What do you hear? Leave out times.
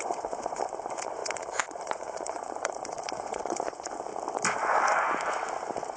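Underwater sound on a coral reef: a steady dense crackle of tiny clicks over a muffled hiss, the crackle typical of snapping shrimp.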